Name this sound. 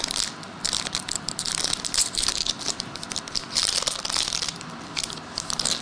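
foil wrapper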